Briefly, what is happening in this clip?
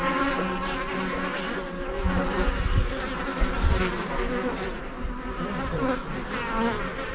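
Several bees buzzing close by as they fly around a wet tap and stones, their overlapping drones wavering up and down in pitch as they come and go.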